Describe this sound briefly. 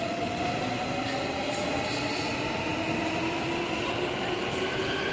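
Electric train pulling out of an underground station, its traction motors whining in several tones that climb steadily in pitch as it gathers speed, over the rumble of the wheels on the rails.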